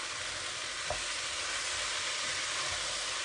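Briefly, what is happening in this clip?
Meat, potatoes and carrots sizzling in a cast-iron Dutch oven as a wooden spatula stirs them, with a few knocks of the spatula against the pot.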